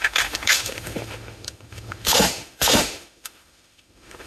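Gunshots on an open range: several quick shots in the first second, then two louder shots about half a second apart a little over two seconds in, each with a short echo.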